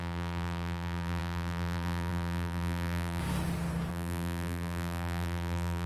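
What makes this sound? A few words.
car engine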